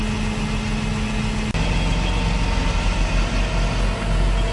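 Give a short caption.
Massey Ferguson tractor engine heard from inside its cab.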